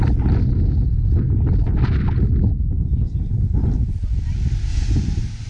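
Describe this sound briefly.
Wind buffeting the microphone: a loud, gusty low rumble throughout, with faint voices in the background.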